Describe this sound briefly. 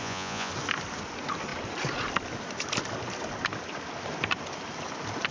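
Rushing river water, with a dozen or so short, sharp clicks and knocks scattered through it.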